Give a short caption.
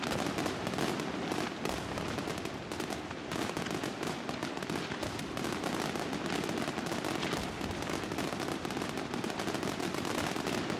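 Aerial firework shells bursting.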